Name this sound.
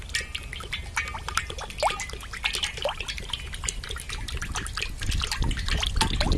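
pouring oil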